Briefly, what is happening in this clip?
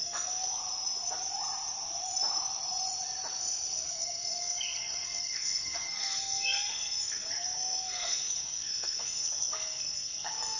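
Rainforest ambience: a steady high-pitched insect drone with many birds calling over it, repeated short curved notes at a middle pitch and brief higher whistled calls scattered throughout.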